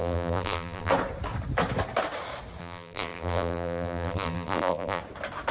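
Skateboard wheels rolling over rough, gritty asphalt, with a series of sharp clacks and knocks from the board.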